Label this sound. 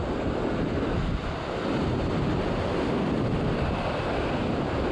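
ocean surf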